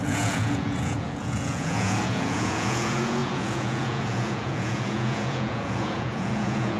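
Monster truck engine revving hard, its pitch rising and falling as the truck turns and spins in the dirt.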